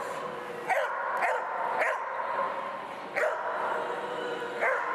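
Dog barking five times at uneven intervals, short barks that each drop in pitch.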